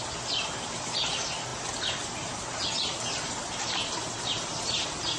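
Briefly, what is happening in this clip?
Gray squirrel chirping at a cat.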